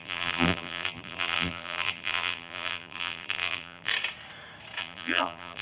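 A body slamming onto a trampoline mat, two dull thumps in the first two seconds, then the trampoline's metal springs creaking and rattling in quick repeated bursts as the mat bounces and settles. A short vocal cry comes near the end.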